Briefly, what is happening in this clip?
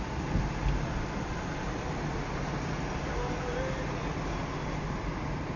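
Steady road and traffic noise of a car driving through city streets, heard from inside the cabin with a side window partly down.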